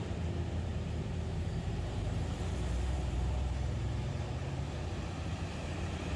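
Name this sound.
traffic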